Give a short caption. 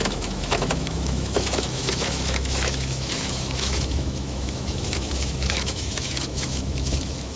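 Steady low hum inside a car, with rain pattering and ticking on the bodywork. Paper riffles as a wad of banknotes is flicked through.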